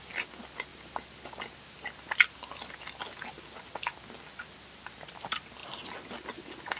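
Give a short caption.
A person chewing and biting fried crinkle-cut fries dipped in ketchup, picked up close: many short, irregular crunches and mouth clicks.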